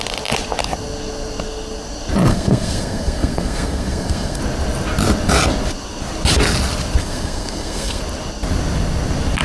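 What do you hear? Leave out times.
Close-miked drink-making sounds.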